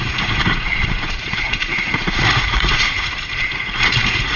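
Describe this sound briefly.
Mountain bike ridden over dirt singletrack: continuous rumbling and rattling of the bike and tyres over the rough ground, with frequent sharp clicks and knocks.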